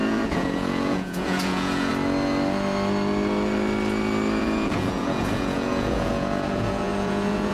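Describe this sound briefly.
Volkswagen Golf GTI TCR race car's turbocharged four-cylinder engine heard from inside the cabin at racing speed. It climbs in pitch through each gear and drops sharply at quick gearshifts, several times.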